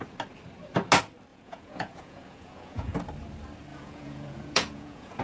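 Sharp plastic clicks and knocks as the washing machine's plastic control panel is pried off its clips with a screwdriver. A low steady hum runs underneath for a couple of seconds from about halfway in.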